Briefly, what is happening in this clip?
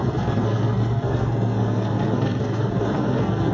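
Universal 650 tractor's four-cylinder diesel engine running at a steady speed.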